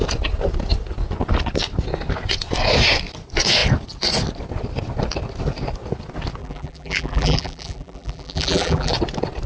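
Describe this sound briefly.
Close-miked eating of a whole roast chicken: meat being bitten, pulled off the bone and chewed, with many short wet mouth clicks throughout.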